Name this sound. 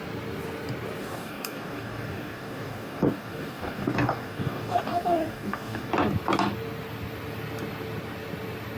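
sander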